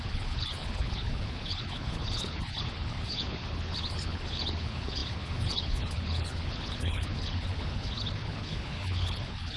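Outdoor background: a steady low rumble, with a faint high chirp repeating about twice a second.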